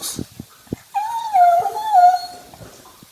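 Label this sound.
dog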